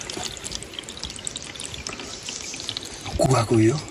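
Spring water trickling from a rock seep into a plastic bottle held against the stone, a faint steady pouring with small drips.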